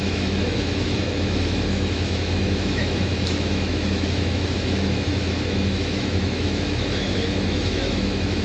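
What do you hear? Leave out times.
Wall-mounted air-conditioning units running with a steady electrical hum and fan noise.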